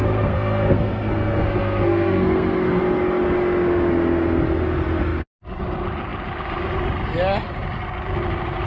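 Outboard motor of an open wooden fishing boat running under way, its pitch easing down a little. The sound cuts out for a moment a little past halfway, then goes on quieter and rougher.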